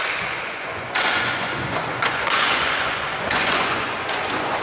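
Sharp knocks of inline hockey sticks and puck striking the rink floor and boards, several in turn about a second apart, each echoing in a large hall.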